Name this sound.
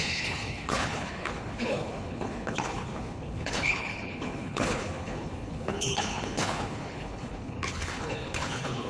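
badminton racket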